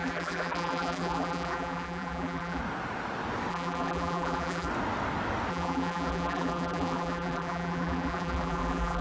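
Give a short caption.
Steady street noise of road traffic, heard while riding a bicycle along a city pavement.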